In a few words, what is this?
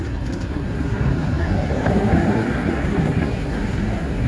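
insects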